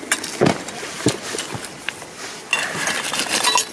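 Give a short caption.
Steel pliers clinking and scraping against a metal fitting on a smouldering LiPo safe bag: a few sharp metallic clicks.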